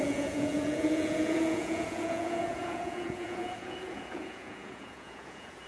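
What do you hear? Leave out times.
Transperth electric multiple unit pulling away from the platform.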